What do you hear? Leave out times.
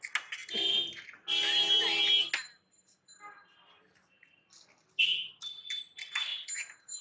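Street noise.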